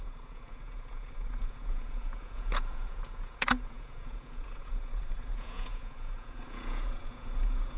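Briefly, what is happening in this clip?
Off-road motorcycle riding over a rough trail, heard from a camera on the bike: a steady, muffled engine note under rumble and wind noise.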